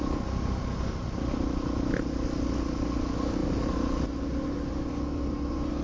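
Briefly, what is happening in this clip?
Supermoto motorcycle engine running under way, recorded on the rider's helmet camera, with steady road and wind noise.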